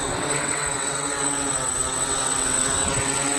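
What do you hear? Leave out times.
Electric remote-control quadcopter's four propellers buzzing as it lifts off and hovers, the pitch wavering up and down continuously as the motor speeds change.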